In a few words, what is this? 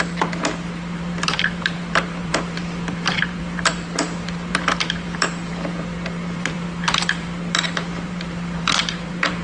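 hand tools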